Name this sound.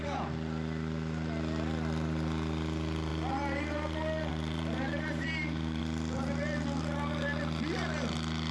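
tractor engine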